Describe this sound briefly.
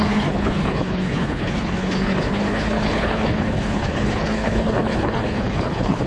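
Polaris RZR side-by-side driving off-road, its engine running continuously with the pitch rising and falling again and again as the revs change.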